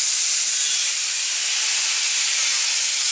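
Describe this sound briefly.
Electric angle grinder running continuously, its disc grinding into the wood of a spoon being shaped.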